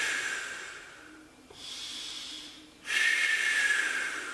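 A man breathing deeply and audibly through a held knees-to-chest stretch: a long exhale at the start and another about three seconds in, each fading out, with a quieter inhale between.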